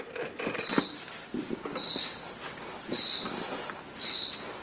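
Soft handling and squishing noises as gear oil is squeezed from a plastic bottle up into an outboard motor's lower unit through the drain hole. A short high chirp repeats about once a second in the background.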